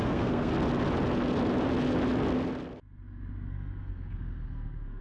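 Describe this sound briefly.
Sportbike at very high speed on a highway: heavy wind rush on the helmet-camera microphone.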